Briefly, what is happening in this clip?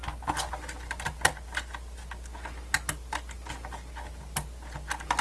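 Hard plastic casing of a Sony D-142CK Discman portable CD player clicking and knocking as it is turned over and handled in the hands: irregular small clicks.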